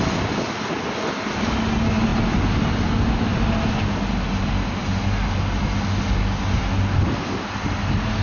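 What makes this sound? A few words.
bulldozer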